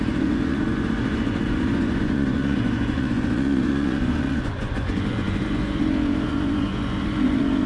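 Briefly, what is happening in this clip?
Dirt bike engine running at trail-riding pace, heard close from the bike itself, its pitch rising and falling as the throttle opens and closes.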